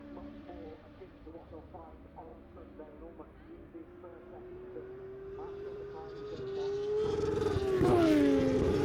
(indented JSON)
{
  "title": "Silverstone Circuit, Towcester, UK - british motorcycle grand prix 2021 ... moto two ...",
  "date": "2021-08-27 10:55:00",
  "description": "moto two free practice one ... maggotts ... olympus ls 14 integral mics ...",
  "latitude": "52.07",
  "longitude": "-1.01",
  "altitude": "158",
  "timezone": "Europe/London"
}